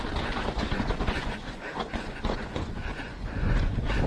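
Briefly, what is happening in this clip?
Mountain bike descending over bare rock slabs and loose gravel: tyres rumbling and the bike clattering over the bumps, with wind buffeting the microphone.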